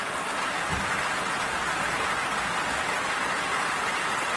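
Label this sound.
rain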